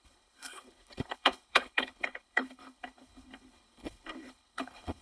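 Small plastic toys clicking and tapping on a hard toy-house floor in an uneven run of sharp clicks, with a dull thump near the end.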